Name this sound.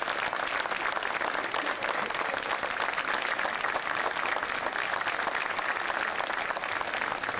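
crowd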